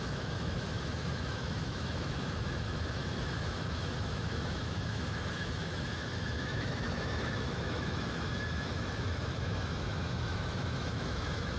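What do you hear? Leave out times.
Boeing C-17 Globemaster III's four Pratt & Whitney F117 turbofan engines running steadily as the aircraft taxis slowly. The jet noise is loud and even.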